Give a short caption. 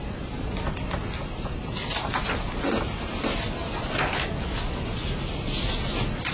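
Sheets of drawing paper rustling and crackling as a stack is handled, a run of irregular short, crisp rustles and clicks.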